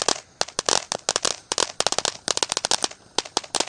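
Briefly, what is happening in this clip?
Consumer firework fountain spraying sparks with a crackle effect.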